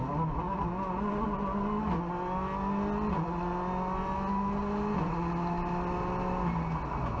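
Ford Fiesta R5 rally car's turbocharged 1.6-litre four-cylinder engine heard from inside the cockpit, climbing in pitch under acceleration with three quick upshifts a second or two apart. It then holds steady and eases off near the end.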